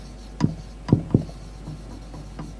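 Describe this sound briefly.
Dry-erase marker writing on a whiteboard: a string of short, irregular taps and scrapes as the letters are stroked out.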